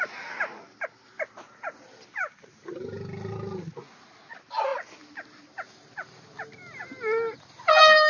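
Asian elephants calling: a loud trumpet just at the start and another lasting about a second near the end, with a string of short, high, falling squeaks and a lower rumbling call about two and a half seconds in.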